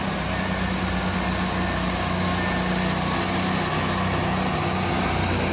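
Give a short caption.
Diesel multiple unit's engines throttling up as the train pulls away.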